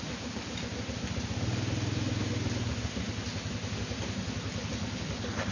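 Motorcycle engine idling with a fast, even pulse that swells a little between about one and a half and three seconds in, over steady heavy rain.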